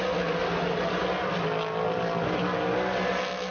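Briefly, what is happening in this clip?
A GT1 race car's engine running hard at high revs as the car comes round the corner and passes close by, its pitch sagging slightly as it goes past.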